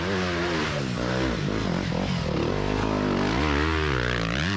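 Dirt bike engine revving hard, its pitch rising and falling again and again as the throttle is worked, climbing strongly near the end.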